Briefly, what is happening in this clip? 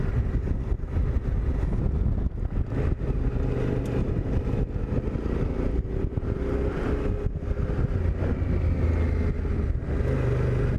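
Off-road motorcycle engine running under way, its pitch rising and falling a little with the throttle.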